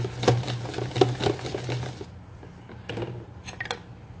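Wire whisk beating thin pancake batter in a plastic tub, the wires clicking and tapping quickly against the container's sides. The whisking stops about halfway through, leaving a few scattered taps.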